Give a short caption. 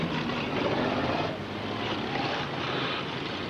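Demolition derby car engines running under a steady wash of noise.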